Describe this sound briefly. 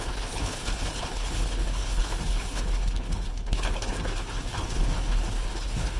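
Car driving through rain, heard from inside the cabin: a steady wash of rain and wet-road noise over a constant low engine and road rumble.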